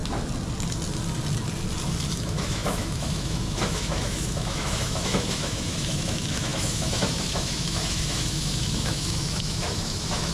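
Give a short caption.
Food sizzling in a hot frying pan.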